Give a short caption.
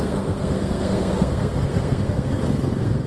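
Honda Vario 125 scooter's single-cylinder engine running on the move, its pitch rising and falling with speed, under a steady heavy rumble of wind on the microphone.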